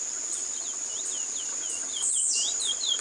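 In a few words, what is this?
bird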